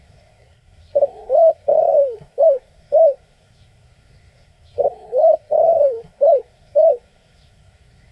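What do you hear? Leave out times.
Spotted dove (tekukur) cooing its 'kuk 2' call type: a phrase of five or six coos.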